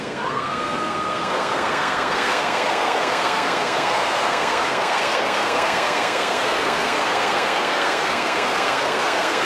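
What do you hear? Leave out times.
Freefall wind rushing over the camera microphone in a tandem skydive: a loud, steady rush of air.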